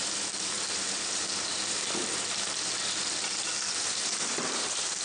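A floured white fish fillet sizzling steadily in hot fat in a frying pan, the heat turned down to let it cook through slowly. Two faint clicks break in, about two seconds in and near the end.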